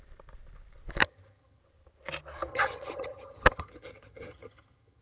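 Handling noise on a handlebar-mounted action camera: gloved hands rubbing and scraping against the camera and its mount, with two sharp knocks, about a second in and again past the middle.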